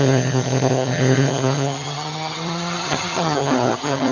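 Random orbital sander running against a pine lath. Its motor hum holds steady, then its pitch wavers down and up a few times from about three seconds in.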